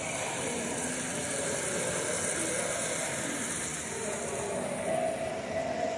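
Steady hubbub of a crowded hall: indistinct voices over a constant hum, with small model trains running on the layout.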